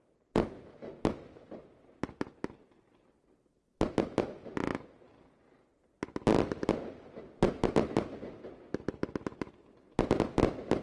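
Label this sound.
fireworks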